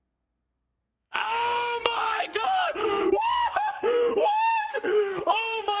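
A man screaming and yelling in excited disbelief, long drawn-out cries that start suddenly about a second in and run on with short breaks.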